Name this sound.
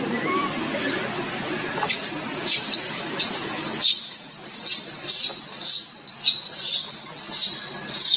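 monkey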